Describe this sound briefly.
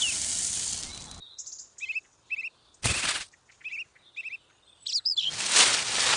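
Sharp knocks and clicks as toy mixer parts and a tin can drum are handled, with birds chirping in the background.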